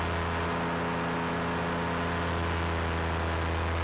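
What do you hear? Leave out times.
Paramotor engine and propeller running steadily in flight, a loud even drone with small shifts in pitch as the throttle changes.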